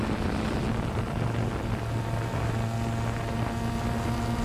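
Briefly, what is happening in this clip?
Multirotor drone's motors and propellers humming steadily, heard through the camera riding on the drone, with heavy wind rush on the microphone.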